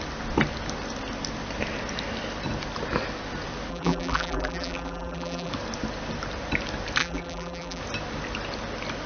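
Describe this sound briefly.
Raw chicken wings being squeezed and turned by hand in a bowl of liquid marinade.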